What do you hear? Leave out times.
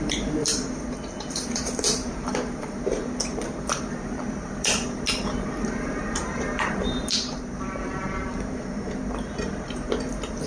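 Close-up eating sounds: a person chewing chicken biryani with wet mouth smacks and sharp clicks at irregular intervals, over a faint steady hum.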